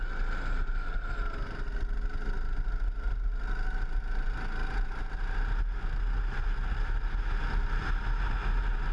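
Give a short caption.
Go-kart engine running at racing speed, heard from on board, its note rising and falling as the kart accelerates down the straights and slows for corners.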